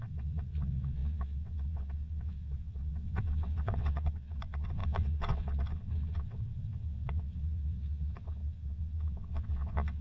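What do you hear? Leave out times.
Inside the cabin of a vehicle driving slowly over a rough dirt road: a steady low rumble from the engine and tyres, with frequent short knocks and clicks as it bumps over the ruts and stones.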